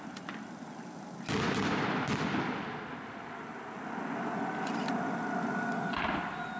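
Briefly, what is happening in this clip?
Fireworks display: about six aerial shells bursting with loud bangs.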